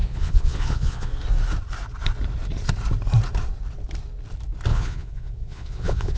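Scattered rustling, scraping and small clicks of gloved hands working behind the dashboard, feeding a wiring cable through the car's firewall.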